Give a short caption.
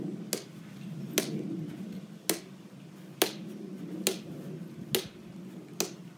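A plastic wiffle ball bounced up repeatedly off a paddle.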